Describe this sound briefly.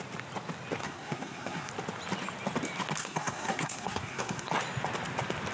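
Hoofbeats of a Tennessee Walking Horse on gravel and dirt at its gait, a quick, uneven run of clip-clops. They grow louder as the horse comes closer.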